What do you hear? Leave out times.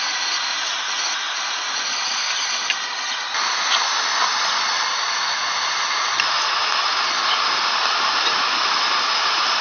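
Steam hissing steadily from a coal-fired model locomotive's vertical boiler.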